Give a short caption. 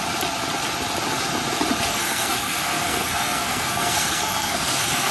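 Steady rain falling on a tent, an even hiss with no let-up.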